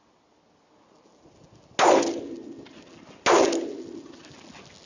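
Two shotgun shots about a second and a half apart, each with a long fading echo, fired at geese flying in over decoys.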